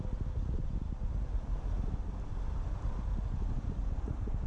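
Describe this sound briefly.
Wind buffeting the microphone: a loud, steady, flickering low rumble.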